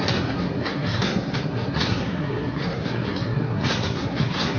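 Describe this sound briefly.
Cubicle Magnetic WuShuang 5x5 speedcube being turned very fast by hand: a dense run of quick plastic clicks and clacks in uneven flurries as its layers snap into place.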